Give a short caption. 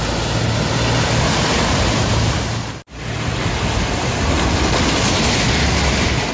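Wind buffeting the microphone over splashing, sloshing floodwater as a car drives through it, in several short clips cut one after another.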